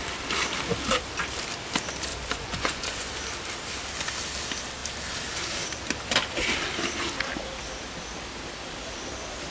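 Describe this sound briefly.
Hands scooping and working wet mud, with scattered light pats, slaps and clicks.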